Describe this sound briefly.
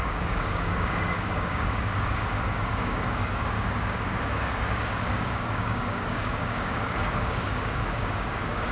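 A cargo ship's engine making a steady low rumble and hiss.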